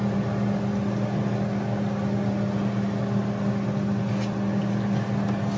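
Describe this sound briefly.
A steady low mechanical hum, like a kitchen appliance motor or fan.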